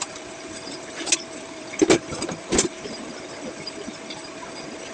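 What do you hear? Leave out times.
Scattered knocks and clicks as plastic squeeze bottles and cups are handled while sauce is drizzled onto drinks.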